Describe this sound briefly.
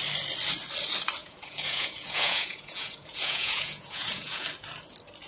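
Fresh pandan leaves torn lengthwise into strips by hand.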